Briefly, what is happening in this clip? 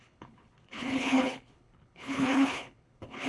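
End of a foam-board fuselage being sanded on a sheet of sandpaper to smooth it off.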